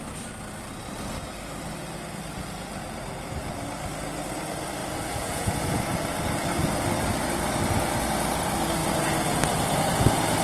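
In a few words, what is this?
truck engine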